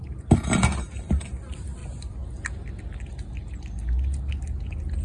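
A cat chewing shredded chicken: faint, irregular small clicks and wet mouth sounds. There are a few louder knocks about half a second in, and a low rumble sets in past the middle.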